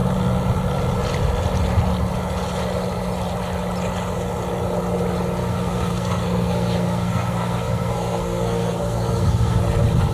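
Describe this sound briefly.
Steady low drone of a distant engine or motor.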